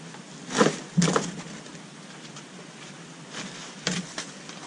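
Unboxing sounds: packaging being handled, a few brief rustles and scrapes of cardboard, styrofoam and plastic, the loudest about a second in and a few more near the end.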